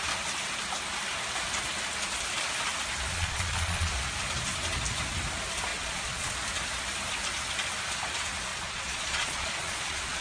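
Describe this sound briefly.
Heavy rain falling in a thunderstorm, a steady hiss.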